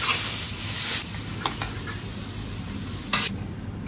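Stir-fried zucchini shreds being tipped and ladled from a hot wok onto a plate: a faint sizzle that fades after about a second, then a few clicks of the metal ladle against wok and plate, the loudest about three seconds in.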